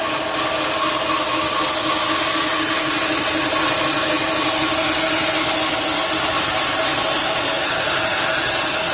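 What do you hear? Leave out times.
Bandsaw running steadily.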